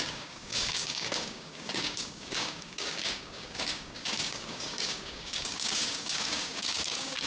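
Two people's footsteps on loose gravel ballast inside a long disused railway tunnel, an uneven run of steps about two a second.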